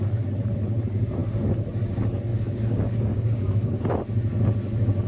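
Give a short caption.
Steady low drone of a vehicle's engine heard on board, with occasional light knocks and rattles.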